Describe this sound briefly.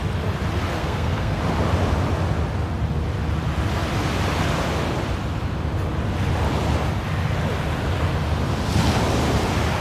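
Small sea waves breaking and washing onto a sandy beach.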